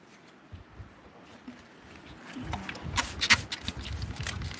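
Hand-pump spray bottle squirting water onto a river stone: a run of short, quick squirts starting about halfway in, over a low rumble.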